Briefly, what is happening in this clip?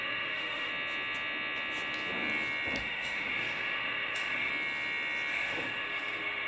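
Steady electrical hum with a high, many-toned whine: room tone with no other activity.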